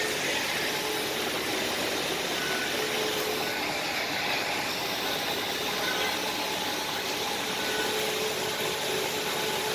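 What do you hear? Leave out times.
Heavy equipment engine running steadily at an even speed, a constant tone with no revving.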